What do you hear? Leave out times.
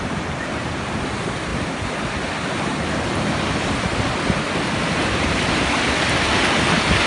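Ocean waves breaking against rocks.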